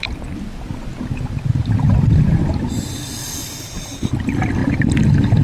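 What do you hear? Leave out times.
Scuba diver breathing through a regulator, heard underwater.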